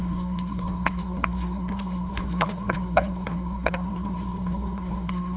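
Light, irregular clicks and taps of a kitchen utensil against a dish as canned tuna is handled, over a steady electrical hum.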